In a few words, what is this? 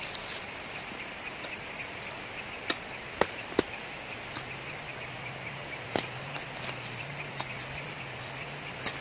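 digging tool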